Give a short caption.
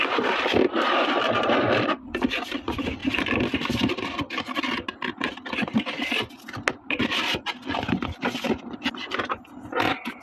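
Cardboard packaging and a clear plastic blister tray scraping, rubbing and clicking as they are slid out of the box and handled.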